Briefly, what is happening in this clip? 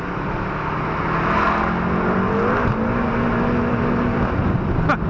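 A BMW M car's engine, heard from inside the cabin, pulling away hard from a standstill: its pitch climbs, drops back at each gear change and climbs again several times, getting steadily louder.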